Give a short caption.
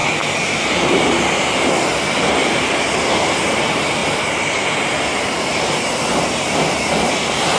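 High-pressure car-wash lance spraying water onto a motorcycle: a steady hissing spray with a thin high whine.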